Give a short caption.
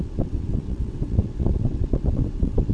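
Wind buffeting the microphone: an uneven low rumble with irregular flutters.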